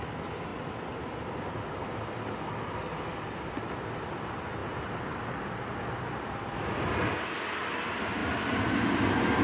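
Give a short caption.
Jet airliner engine noise: a Boeing 747 climbing away after takeoff, its engine whine slowly falling in pitch, fading into a steady distant jet rumble.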